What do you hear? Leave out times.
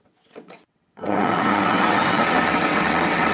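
A few light clicks.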